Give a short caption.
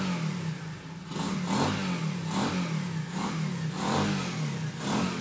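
Lifan 125cc single-cylinder four-stroke engine in a Honda Dax ST70 minibike running.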